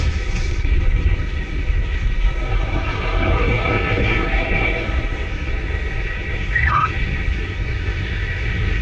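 A lashup of Union Pacific diesel locomotives passing close by, their engines making a heavy, steady low rumble. A locomotive chord horn sounds a long blast about two and a half seconds in and starts another near the end, as locomotives blow for a street grade crossing.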